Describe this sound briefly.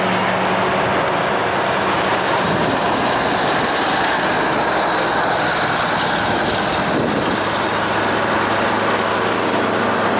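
Vintage Brockway trucks and a full-size pickup driving past on a highway one after another, their engines running steadily over tyre noise on the road.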